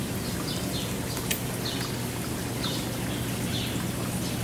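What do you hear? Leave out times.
Birds chirping outdoors, short high chirps repeating again and again over a steady low background hum.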